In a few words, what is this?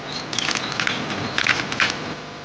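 snapping shoots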